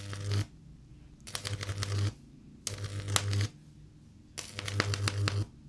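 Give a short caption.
High-voltage arc from a microwave oven transformer, drawn off a leaf with a probe and struck over and over.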